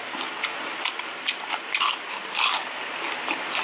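Close-up crunching bites and chewing of deep-fried street food. Sharp crisp crunches come about every half second, with a longer crackly crunch a little past the middle.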